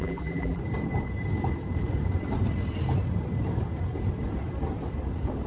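Godavari Superfast Express passenger coaches rolling past along the platform: a steady rumble of wheels on rail with scattered wheel clicks. A thin, high wheel squeal fades out about one and a half seconds in.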